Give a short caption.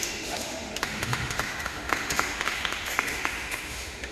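Foil blades clicking and knocking together, with fencing shoes stamping on the strip, in quick irregular strikes during a bout. Voices carry in the background.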